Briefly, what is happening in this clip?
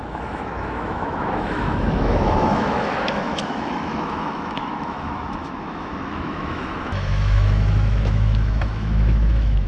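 Wind and road noise on a bicycle-mounted action camera while riding.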